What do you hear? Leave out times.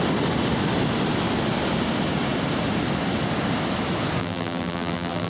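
Steady rushing of a large waterfall: a wide curtain of water pouring over a rock ledge into the river below. The tone shifts slightly a few times.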